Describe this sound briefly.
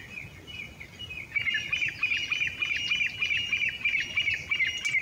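Grey francolin pair calling.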